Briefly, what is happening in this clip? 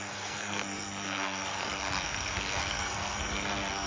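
Corded electric string trimmer running steadily, its single nylon line whirring as it cuts the grass edge.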